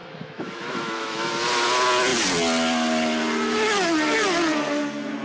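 A superbike-class racing motorcycle approaches at speed and passes by. Its engine note grows loud, then drops in pitch in a few quick steps.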